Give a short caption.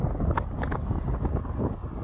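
Wind buffeting the phone's microphone and tyre rumble from a bicycle being ridden on an asphalt cycle path, with irregular clicks and rattles throughout.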